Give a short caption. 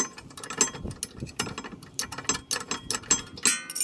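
A 14 mm ratcheting wrench clicking rapidly in long runs as it loosens a rear brake caliper mounting-bracket bolt, with a couple of short pauses.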